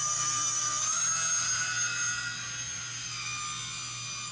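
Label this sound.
RC plane motor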